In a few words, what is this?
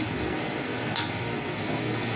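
fork and bowl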